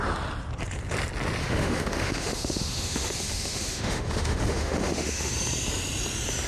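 Crinkly rustling and crackling of a Nemo Tensor sleeping pad's fabric as it is pulled from its stuff sack and unrolled by hand, over a steady low rumble.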